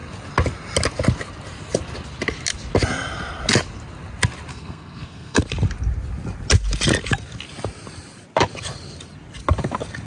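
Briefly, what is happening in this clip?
An axe chopping and splitting firewood: a run of sharp, irregular chops and cracks of wood splitting apart.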